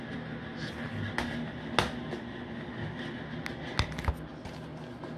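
A few sharp plastic clicks and knocks from a DVD case being handled and opened, the loudest about two seconds in and again near the end, over a steady low hum.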